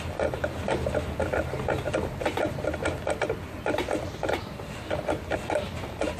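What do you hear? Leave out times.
Small metal clicks and taps as a ceiling fan's light housing is fitted back on and its screws are turned in with a screwdriver.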